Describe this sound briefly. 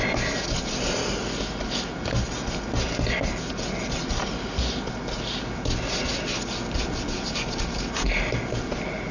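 Paintbrush strokes scrubbing acrylic paint across a sheet of paper, a soft scratchy brushing, with a few short light knocks scattered through it.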